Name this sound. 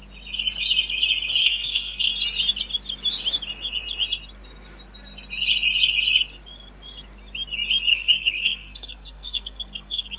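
jay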